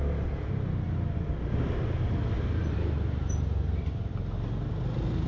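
Motor scooter riding slowly along a street: its small engine running steadily under a low rumble of wind and road noise.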